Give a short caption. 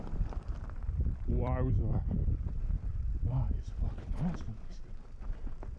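Mountain bike descending rough dirt singletrack, heard from a helmet camera. Wind rumbles on the microphone, and the bike rattles and knocks over the bumps throughout.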